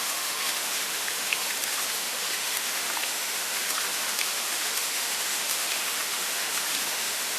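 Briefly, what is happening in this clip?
Steady rain falling on forest leaves, a gentle pattering of many individual drops at an even level.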